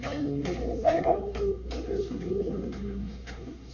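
Low, indistinct voices of people speaking quietly in a room, with no clear words.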